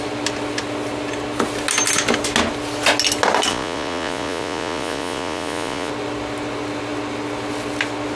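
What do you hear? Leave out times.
Scattered clicks and light clatter of small plastic and metal parts being handled and screwed together by hand on a workbench.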